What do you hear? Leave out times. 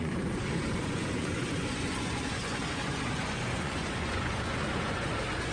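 Rinse spray from a Ryko Softgloss Maxx automatic car wash pouring over the vehicle, heard from inside the cab as a steady rush of water.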